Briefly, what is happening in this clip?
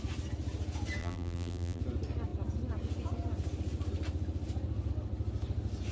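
An engine running at idle: a steady low hum with a fast, even pulse, under faint talk.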